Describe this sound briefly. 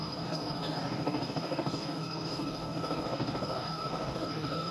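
Robinson R66 turbine helicopter heard from inside the cockpit during a descending approach: a steady drone of engine and rotor with a faint constant high whine.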